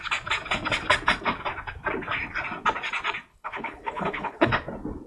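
Tombow brush pen scratching across drawing paper in quick, short strokes, several a second, with two brief pauses past the middle, as dark tones are scribbled in.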